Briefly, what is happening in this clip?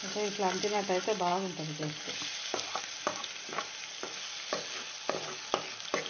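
Egg and onion fry sizzling in a stainless steel pan while a metal spoon stirs and scrapes through it, with frequent sharp clicks of spoon against pan over a steady hiss.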